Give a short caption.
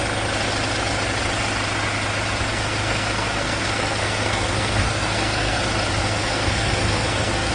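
Hyundai Starex van's engine idling steadily, heard from underneath the vehicle, with a constant low hum.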